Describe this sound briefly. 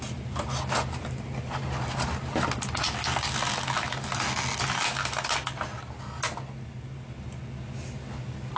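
Stiff clear plastic blister packaging being handled and pried open.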